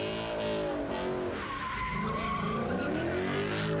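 Ford Mustang GT's V8 revving up and down twice while its rear tyres squeal and skid through donuts.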